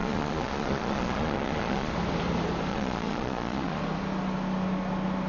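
Bass boat's two-stroke outboard motor running steadily at speed, one low even drone, under the rush of wind and water.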